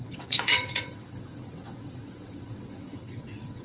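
A metal fork clinking against a plate three times in quick succession, about half a second to a second in, followed by quiet room tone.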